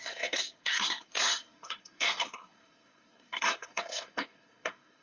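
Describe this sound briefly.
Kitchenware being handled: a string of short clinks, knocks and scrapes of dishes and utensils.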